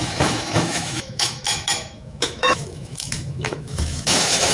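Kitchen handling sounds: several short sharp clicks and rustles from bowls and fresh herbs being handled, broken by brief gaps of dead silence, then a steady rushing noise starts about four seconds in.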